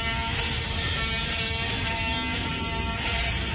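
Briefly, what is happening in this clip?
A steady electric buzz, like a small motor running, holding one even pitch throughout.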